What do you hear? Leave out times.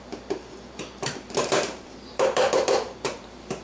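Metal measuring cup clinking and knocking against a glass flour canister and a stainless steel stand-mixer bowl as flour is scooped and tipped in.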